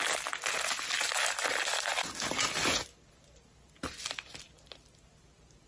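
A small plastic packaging bag crinkling and tearing as it is pulled open by hand, a dense run of crackles for about three seconds. After that it goes quiet, with a brief faint crinkle about a second later.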